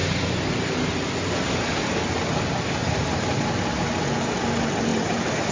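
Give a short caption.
Single-tub washing machine spinning a wet, detergent-washed carpet in its spin cycle: a steady whirring run with an even rushing noise as the soapy water is spun out.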